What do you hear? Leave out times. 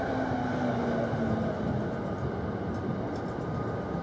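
JR East E217 series electric commuter train passing close, its traction motors whining in several tones that fall slowly in pitch as it slows, over the rumble of wheels on rail.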